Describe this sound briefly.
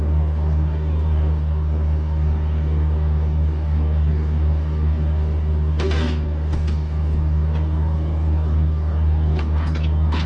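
Bobcat E26 mini excavator's diesel engine running steadily.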